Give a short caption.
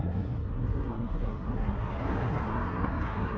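Wind rushing over the microphone, with road noise from riding along a highway.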